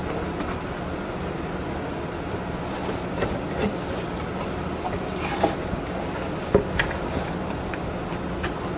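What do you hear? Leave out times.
Steady whir and hum of a running water-cooled GPU mining rig, its cooling fans and pumps, with scattered short clicks and scrapes of things being handled close by.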